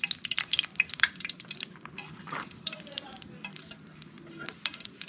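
Fish pieces frying in hot cooking oil in a pan: a dense, irregular crackle of spattering pops, with a fork working in the pan.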